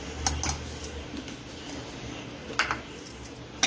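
Metal spoon clinking and scraping against the inside of an aluminium pressure cooker, a few sharp clinks. Near the end comes a louder clatter as the pressure cooker's lid is put on.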